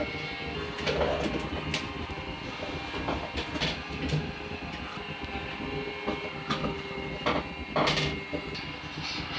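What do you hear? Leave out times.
Wooden pencils being set down one by one on a wooden tabletop: irregular light clicks and knocks over a steady background hum.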